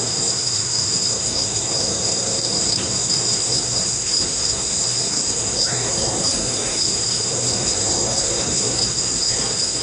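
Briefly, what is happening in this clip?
Steady chorus of insects in the grass, a high rapid pulsing trill over a steadier high hiss.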